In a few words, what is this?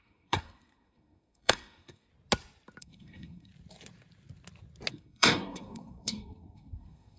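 chopping and pouring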